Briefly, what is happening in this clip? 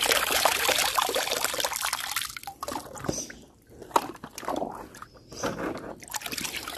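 Muddy water pouring and dripping off a plastic toy truck as it is lifted out of a shallow paddling pool, with splashing as it is dipped back in. Two longer spells of pouring.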